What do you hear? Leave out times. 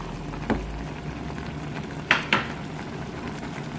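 Thick creamy chicken sauce simmering in a pan on a gas stove, bubbling softly over a steady low hum, with a few scattered pops and ticks.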